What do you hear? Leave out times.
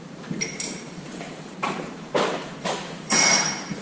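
Metal tools and parts clinking and clanking as they are handled and set down: a string of irregular knocks, some with a short metallic ring.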